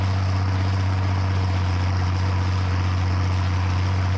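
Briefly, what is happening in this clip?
International 1256 tractor's turbocharged six-cylinder diesel running steadily under load while pulling a New Holland 790 forage harvester chopping standing corn: a continuous deep engine drone mixed with machinery noise.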